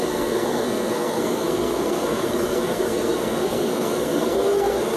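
Steady hiss of rain falling during a storm.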